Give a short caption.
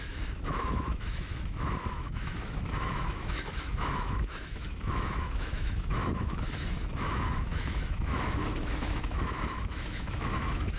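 Mountain bike ridden hard down a loose, rough dirt trail: tyres on dirt, the bike clattering and rattling over ruts, and wind buffeting the camera microphone.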